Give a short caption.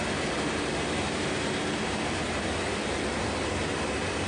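Steady factory noise of running machinery and ventilation: an even rush with a few faint steady tones, including a high whine.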